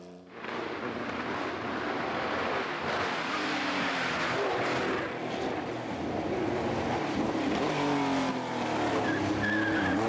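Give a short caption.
Porsche 911 2.3 ST's air-cooled flat-six racing engine at full throttle, revving up through the gears with short drops in pitch at each shift.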